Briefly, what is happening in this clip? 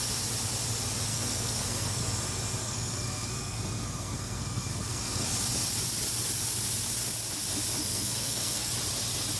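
Case IH 2366 combine harvester running steadily.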